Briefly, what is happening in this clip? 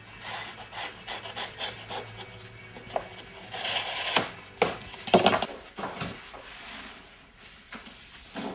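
A large sheet of paper being cut from a roll with a utility knife and handled: rustling, rubbing and sliding of stiff paper, with scattered small knocks and scrapes.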